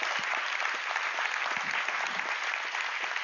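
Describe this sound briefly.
Congregation applauding.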